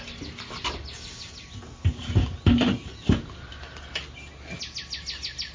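Steel domed lid of a Weber Smokey Mountain smoker being set onto the cooker: a few clanks and knocks, the loudest about three seconds in. Near the end, a bird trilling, a fast run of repeated falling chirps.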